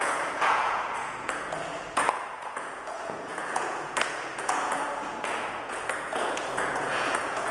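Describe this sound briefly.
Celluloid-style table tennis balls clicking in rapid, irregular succession off rubber-faced paddles and the tabletop in a multiball feeding drill, one ball hit after another.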